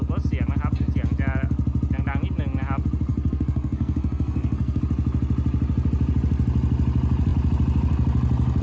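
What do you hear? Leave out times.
Kawasaki KLX140RF's single-cylinder four-stroke dirt-bike engine through a titanium exhaust.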